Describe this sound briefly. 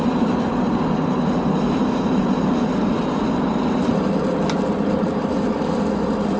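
Steady road and engine noise inside a car's cabin at highway speed.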